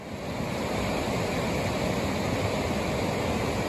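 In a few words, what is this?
rushing water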